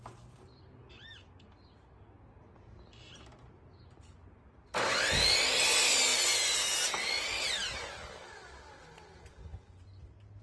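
Electric compound miter saw starting suddenly about four and a half seconds in and cutting through a wooden board, loud for about two seconds, then the blade spinning down with a falling whine.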